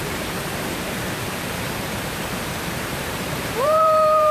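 Steady rushing of a river waterfall cascade. Near the end a person gives one long, loud shout, held on one pitch and then dropping away.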